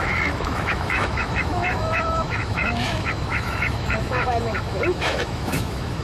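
A flock of chickens calling as food is tossed to them, in a quick run of short, high calls, two or three a second. A sharp click comes about five and a half seconds in.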